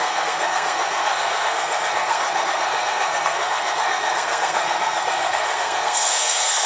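Sampled air-compressor sound of an ÖBB 2050 diesel locomotive, played by an ESU LokSound 5 decoder through the small loudspeaker of an H0 scale model: steady running with a hiss, a brighter hiss joining about five and a half seconds in.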